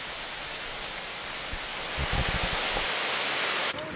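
Narrow-gauge passenger coaches rolling past on the track: a steady rushing noise with a few low thumps about halfway through. It cuts off abruptly just before the end.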